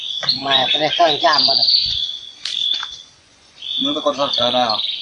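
People talking, over a steady high insect chirring with a rapid trill twice. A couple of sharp clicks fall in the quiet gap between the voices.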